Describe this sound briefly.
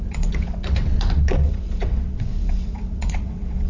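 Computer keyboard keys and mouse buttons clicking at an irregular pace, a scattering of sharp single taps over a faint steady low hum.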